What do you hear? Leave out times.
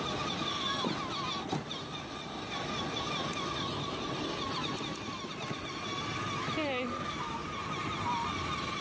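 Battery-powered ride-on toy quad driving, its electric motor and gearbox giving a steady whine that wavers slightly in pitch, over the rumble of its plastic wheels rolling on asphalt.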